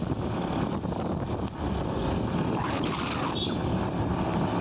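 Wind buffeting the microphone over the steady running of a moving scooter's small engine and tyre noise.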